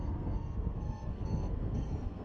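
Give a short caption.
Paragliding variometer beeping over loud wind rush on the microphone.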